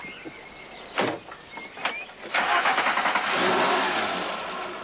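A car door shuts about a second in. About two and a half seconds in the car's engine starts and runs, loudest just after starting and then slowly fading.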